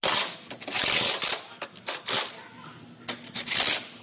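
Cordless impact wrench running in several short bursts, rattling as it hammers, run down onto the bolts of a frame-machine pinch-weld clamp.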